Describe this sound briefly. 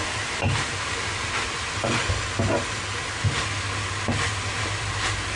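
Ground shrimp sizzling steadily in oil in a stainless steel pan while a spatula stirs it, being fried down until dry. Scattered clicks and scrapes of the spatula on the pan.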